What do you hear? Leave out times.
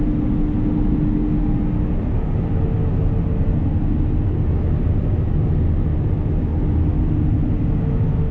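Cotton stripper running steadily while harvesting, heard from inside the cab.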